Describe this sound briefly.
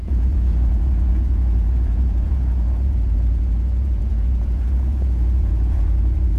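Jeep Wrangler YJ driving along a snowy trail, its engine and drivetrain rumbling steadily as heard from inside the cab.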